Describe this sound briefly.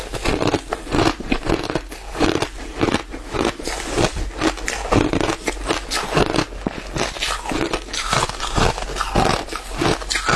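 Shaved ice being bitten and chewed close to a clip-on microphone: a continuous run of rapid, crisp crunches, with handfuls of the ice crackling as they are scooped up by a gloved hand.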